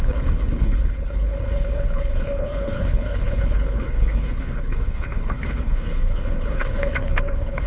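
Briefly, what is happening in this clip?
Airflow buffeting the wing-mounted camera's microphone as a tandem hang glider flies under boat tow: a loud, steady rumble of wind, with a wavering drone-like tone running through it and a few faint ticks.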